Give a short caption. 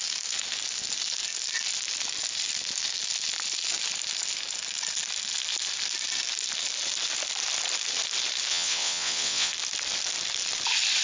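Asparagus frying in butter in a cast iron pan over a campfire, a steady sizzle.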